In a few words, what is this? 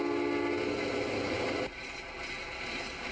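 train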